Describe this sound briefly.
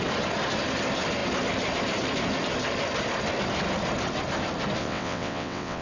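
Massey-Ferguson 2190 large square baler running on its tractor: a steady mechanical clatter over a low engine rumble.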